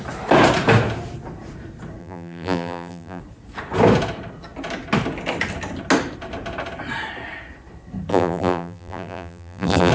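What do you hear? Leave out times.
Scattered knocks, clunks and rattles of hands working around a garden tractor's engine bay, hooking up jumper cables and clamps to boost its dead battery. The sounds come in irregular groups with short quiet gaps between them.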